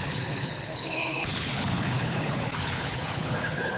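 Volleyball practice in a sports hall: balls being struck and bouncing, short high squeaks, and players' voices over a steady hall din.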